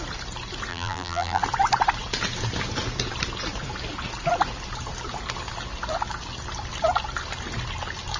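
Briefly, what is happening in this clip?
Wild turkeys feeding, faint: scattered pecking, scratching and rustling in dry pine needles and leaves, with a few short soft calls.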